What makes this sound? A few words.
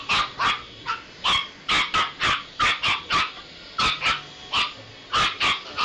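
dog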